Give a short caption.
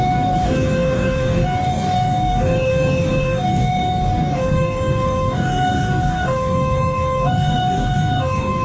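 Two railway level-crossing alarms sounding together from horn loudspeakers.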